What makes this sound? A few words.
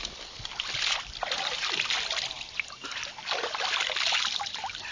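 water splashing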